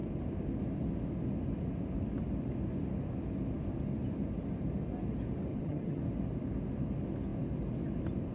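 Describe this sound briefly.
Airliner cabin noise.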